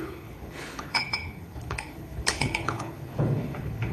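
Metal spoons clinking and scraping against small glass tumblers while honey is spooned in: several short ringing clinks, a pair about a second in and another pair about two and a half seconds in.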